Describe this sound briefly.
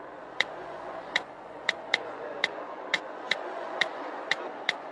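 Smartphone touchscreen keypad clicks: about ten short, sharp ticks at uneven intervals over a low steady background hum.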